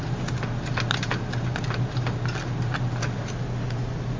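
Light clicks and clinks of kitchen utensils on metal, coming thick for the first three seconds or so and then thinning out, over the steady low hum of bakery equipment.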